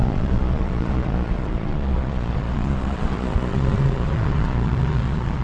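Street traffic: a continuous road rumble, with a vehicle engine's steady low hum coming in about halfway through.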